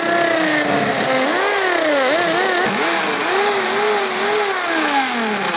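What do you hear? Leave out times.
Corded electric drill boring holes through the plywood edge of a cloth-covered round shield.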